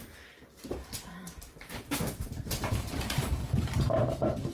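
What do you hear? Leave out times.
Seven-week-old English Springer Spaniel puppies playing.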